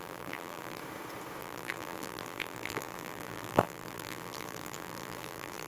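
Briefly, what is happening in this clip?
Tilapia fillets frying in hot oil in a nonstick pan.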